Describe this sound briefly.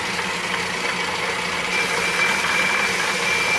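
Atlas metal lathe running under power, its spinning chuck and gear train giving a steady hum with a fine, rapid rattle.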